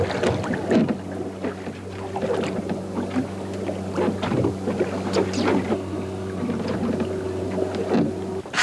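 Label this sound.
outboard motor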